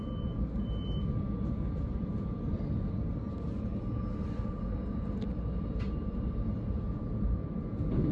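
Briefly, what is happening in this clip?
SEPTA electric commuter train running along the track, heard from the cab: a steady rumble of wheels on rail under a thin steady high hum.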